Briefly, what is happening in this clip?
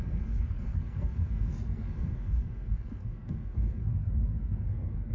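Steady low rumble of a car driving, heard from inside the cabin: tyre and road noise with the engine running under it.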